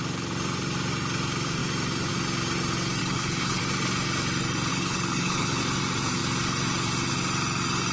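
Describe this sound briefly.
A hand tractor's (turtle tiller's) 12 hp diesel engine runs steadily under load while tilling deep paddy mud.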